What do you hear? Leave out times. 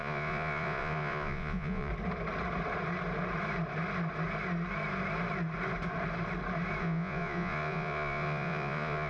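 Super Saloon speedway car's V8 engine running hard under race load, heard from inside the cockpit, its pitch rising and falling slightly through the laps.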